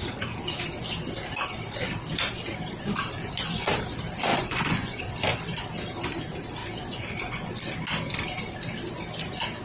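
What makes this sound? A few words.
chopsticks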